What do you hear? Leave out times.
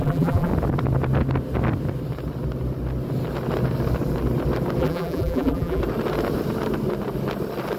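Jet boat engine running under way at speed, its pitch rising and falling a few times, with wind buffeting the microphone and water rushing past the hull.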